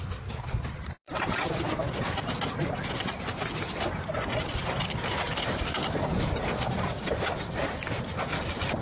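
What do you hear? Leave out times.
Steel trowel scraping and tapping on wet cement plaster, drawn along a wooden straight-edge to cut groove lines in a wall: a dense run of small scrapes and clicks.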